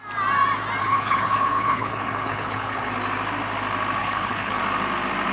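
Children's voices calling out, with one high voice held for about a second and a half near the start, over a steady low hum.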